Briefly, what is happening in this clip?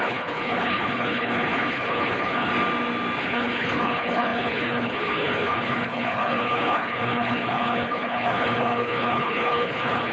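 Industrial ammonia-plant-style refrigeration compressors (Mycom and Sabroe) running in a machine room: a loud, steady mechanical din with several constant hum tones through it.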